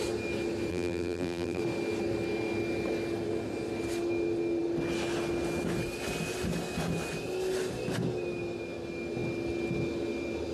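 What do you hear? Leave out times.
Shop vacuum running steadily with a constant whine, with scattered knocks and clatters throughout.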